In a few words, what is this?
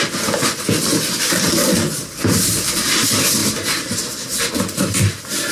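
cardboard box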